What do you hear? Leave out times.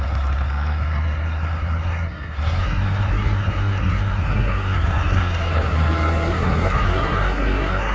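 Case International tractor's diesel engine running steadily at idle.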